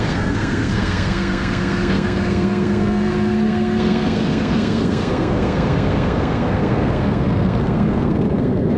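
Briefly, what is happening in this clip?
Sport motorcycle engine running hard at road speed, its pitch climbing as it accelerates and dropping at gear changes, under heavy wind rush on the microphone.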